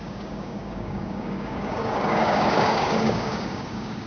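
A bus driving past close by: engine and road noise swelling to a peak about three seconds in, then fading.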